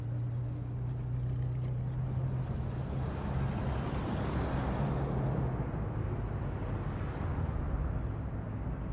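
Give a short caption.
Road traffic.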